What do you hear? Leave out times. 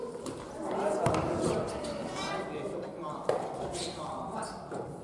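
Badminton rally on a wooden gym floor: sharp clicks of rackets striking the shuttlecock and footfalls.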